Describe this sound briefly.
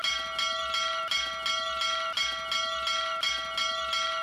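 Small brass bell rung by pulling its clapper rope, struck again and again in a rapid, even rhythm, its several ringing tones carrying on between strikes.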